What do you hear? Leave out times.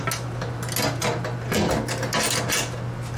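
Aluminum Tusk pannier box lid being set on and latched: a series of sharp metal clanks and clicks, a dozen or so, as the lid seats and the front latch is snapped shut.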